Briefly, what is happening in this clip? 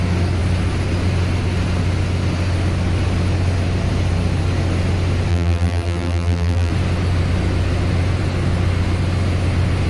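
Loud, steady drone of a ship's engine-room machinery, with a strong low hum under a constant rushing noise.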